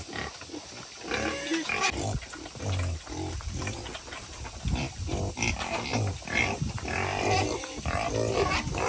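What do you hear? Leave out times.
Farmed wild boar grunting and calling without a break.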